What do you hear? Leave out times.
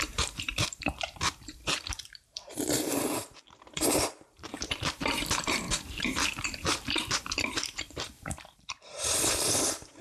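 Close-miked eating of creamy spicy udon noodles: wet chewing with fast mouth clicks, broken by about three loud slurps of noodles.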